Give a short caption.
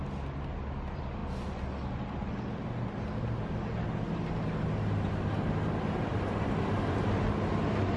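Walt Disney World Mark VI monorail train running along its elevated concrete beam and passing overhead.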